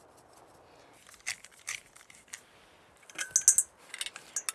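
Small hand-twisted spice grinder worked over a stainless steel bowl: a run of short, faint crunching clicks that starts about one and a half seconds in and comes thicker near the end.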